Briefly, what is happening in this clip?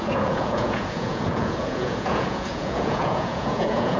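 Pool hall room noise: a steady din of indistinct chatter, broken by several sharp clicks of billiard balls striking one another.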